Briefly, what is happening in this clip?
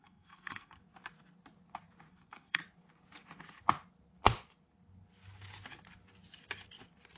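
HP Omen laptop's plastic bottom cover clicking and snapping as its clips are pried loose around the edge.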